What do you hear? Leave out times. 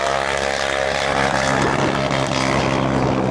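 An engine running at a steady speed.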